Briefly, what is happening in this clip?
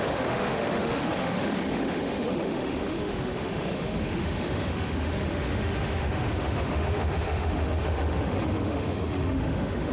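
Freight cars of a mixed manifest train, tank cars, boxcars and autoracks, rolling steadily past: a continuous rumble with the clatter of steel wheels on rail.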